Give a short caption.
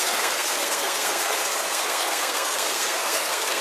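Steady rain falling: a dense, even hiss of countless small drops that holds level without pause or change.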